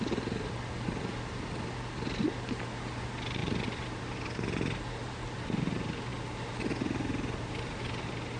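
Domestic cat purring, the purr swelling and easing in slow pulses roughly once a second with her breathing.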